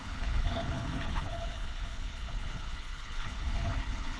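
Wind buffeting the camera microphone in a steady, uneven low rumble, over small waves washing up on a sandy shore.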